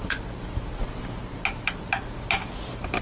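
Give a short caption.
Small screws being worked out of a graphics card's back plate and dropped into a metal parts dish: scattered, irregular sharp metallic clicks and ticks over a faint steady low hum.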